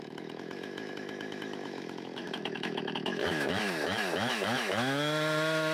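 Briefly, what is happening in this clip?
Husqvarna 455 Rancher two-stroke chainsaw with a 20-inch bar cutting through a log at full throttle, its pitch dipping briefly several times as the chain bogs under load.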